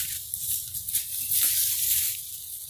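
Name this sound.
rustling foliage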